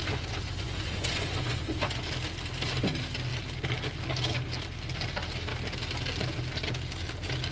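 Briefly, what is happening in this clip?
Engine of an earthmoving machine running steadily while pushing dirt, with a few scattered knocks.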